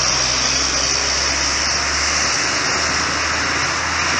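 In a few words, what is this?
diesel locomotive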